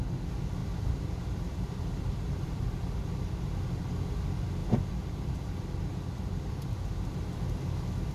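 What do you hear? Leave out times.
Steady low rumble of a car driving on a wet road, heard inside the cabin, with three brief thumps spread through it.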